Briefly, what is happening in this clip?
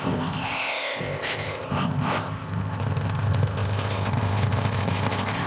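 Mega truck's engine revving hard over and over, its pitch climbing and falling as the truck spins its tyres and slides through loose dirt.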